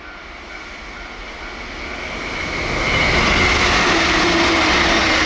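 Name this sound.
electric train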